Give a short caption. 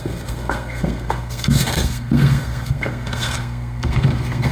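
Wooden model parts and a paper template being handled on a workbench: scattered light knocks and clicks of wood set down and picked up.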